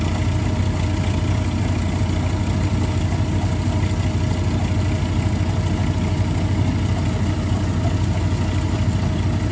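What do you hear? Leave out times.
Massey Ferguson 245 DI tractor's diesel engine running steadily under load, driving a groundnut thresher through its PTO, with the thresher's steady drone and a deep hum.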